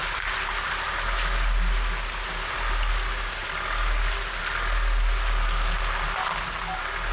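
Ford Kuga TDCi turbodiesel moving slowly off-road, heard from low on the car's flank as a low rumble that swells and fades every couple of seconds under a steady hiss, with a few light ticks from the wheels on the track.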